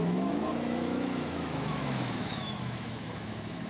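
Off-road 4x4's engine revving under load, rising in pitch for about the first second and then falling away as the throttle eases.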